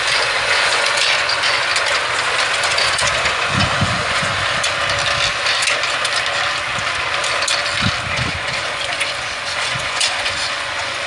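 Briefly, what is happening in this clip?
Tractor engine and the manure spreader it pulls running steadily while spreading cattle manure, slowly fading as the rig moves away, with scattered clicks.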